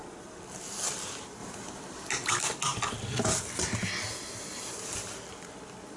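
A quick run of about ten light clicks and clinks, some sharper and one or two heavier knocks, from small hard objects being handled on the work table, about two seconds in and lasting under two seconds; soft brushing before and after.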